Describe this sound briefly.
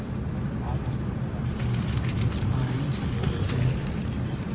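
Steady low rumble of a passenger train running along the track, heard from inside the carriage, with a few faint ticks.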